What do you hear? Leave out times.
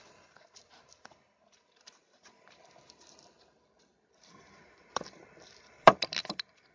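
A metal fishing-weight mould being handled and pried open with gloved hands: faint scraping and rustling.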